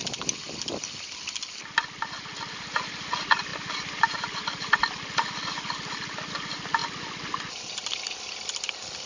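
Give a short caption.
Hand tools working a green bamboo tube: a knife blade tapped along the bamboo with a wooden stick to split it, giving a string of light, irregular taps and cracks. The background changes abruptly a few times.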